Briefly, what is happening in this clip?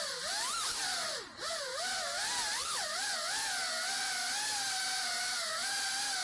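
GEPRC Cinelog 35 FPV cinewhoop's brushless motors and propellers whining as it flies.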